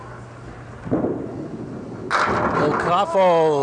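A candlepin bowling ball rolls down the wooden lane and crashes into the pins about two seconds in, a nine-pin result. Near the end a voice calls out in one long falling cry.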